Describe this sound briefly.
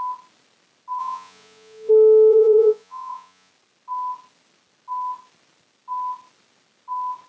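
Computer countdown beeps from the QuickPwn jailbreak tool.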